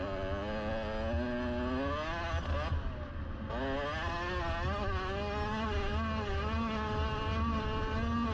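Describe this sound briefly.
Kawasaki KX65 two-stroke single-cylinder dirt bike engine revving up and down under throttle while riding.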